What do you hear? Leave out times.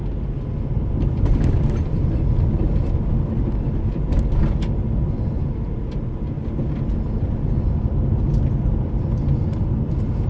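Car driving, heard from inside the cabin: a steady low rumble of engine and tyres, with a few brief knocks or rattles scattered through it.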